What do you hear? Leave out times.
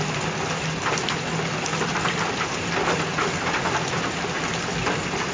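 Steady patter of light rain: many small ticks over a faint hiss, with a low steady hum underneath.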